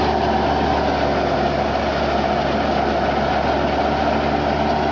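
Tractor-driven wheat thresher running steadily under a Belarus tractor's diesel engine: a loud, even machine drone with a steady engine hum.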